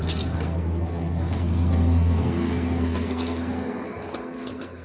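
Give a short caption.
A motor vehicle drives past.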